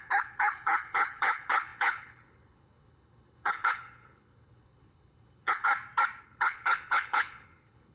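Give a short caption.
Turkey yelping.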